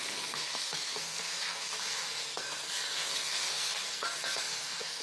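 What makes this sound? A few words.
frying food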